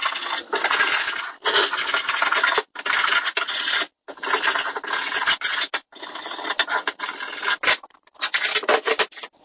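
Hand scraper blade scraping dried glue off a glued-up cherry wood panel, in repeated strokes of about a second each with brief pauses between them.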